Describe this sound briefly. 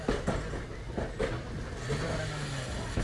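Poorna Express passenger coaches running on the track, heard from on board: a steady low rumble of the wheels with sharp clacks at irregular intervals as they pass over rail joints.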